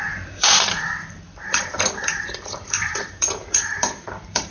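One loud, sharp clink about half a second in as chopped onion is tipped from a glass bowl into a ceramic mixing bowl, then a steel spoon clinking against the ceramic bowl, several clicks a second, as the egg mixture is stirred.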